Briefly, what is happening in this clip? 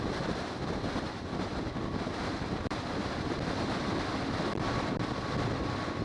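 Wind buffeting the microphone of a camera mounted on a car's hood as the car drives at road speed, with road and engine noise underneath. A faint high whine comes and goes.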